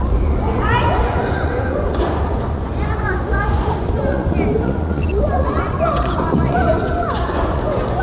Gesundbrunnen, Berlin, Germany - Reverberant appartments - plane, high heels and a countdown to tears
The reverberation within the semi-circle of these flats is special. It must be a particularly strong sonic memory for those who live here.